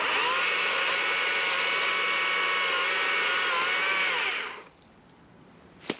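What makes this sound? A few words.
chainsaw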